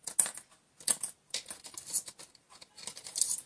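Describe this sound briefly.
Budgerigar's beak and claws tapping and scraping on a wooden tabletop and a small mirror as it picks up and drops a small toy.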